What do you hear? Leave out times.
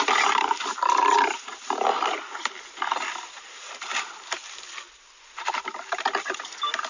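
White lions growling and snarling while feeding together on a carcass.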